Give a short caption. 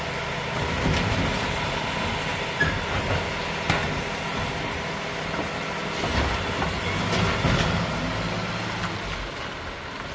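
Freightliner M2 garbage truck's diesel engine running, with the Labrie Helping Hand side-loader arm working carts and hisses from the air brakes. Several sharp knocks come through.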